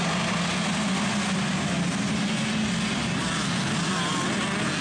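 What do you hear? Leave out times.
Many enduro dirt bike engines running and revving at once, merged into one dense, steady mass of engine noise with no single bike standing out.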